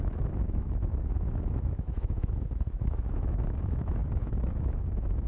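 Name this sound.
wind noise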